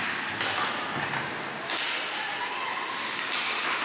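Ice hockey play in an indoor ice rink: skate blades scraping the ice, with several sharp knocks and thuds from sticks and puck.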